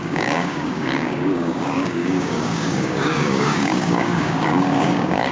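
Motocross bikes racing on the track, their engines buzzing and revving, the pitch rising and falling continuously as the riders work the throttle.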